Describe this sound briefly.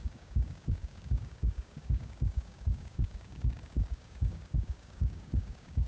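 Human heartbeat with a third heart sound (S3) in each cycle, heard as a steady, regular run of low thuds.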